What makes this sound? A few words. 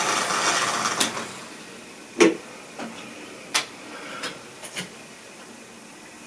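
model train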